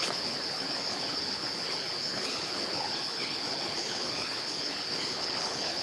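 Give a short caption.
Steady, high-pitched drone of insects, with a few faint clicks and rustles over it.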